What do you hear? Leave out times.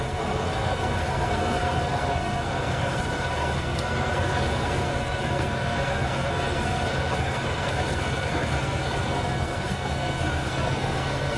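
A light aircraft's engine running steadily as it rolls along a wet sand beach after landing.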